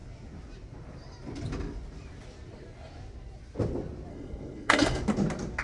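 Candlepin bowling: a thump about four seconds in, then about a second later a loud clatter of a candlepin ball hitting the thin wooden pins, the pins knocking against each other and falling for about a second.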